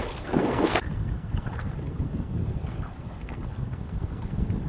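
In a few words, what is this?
wading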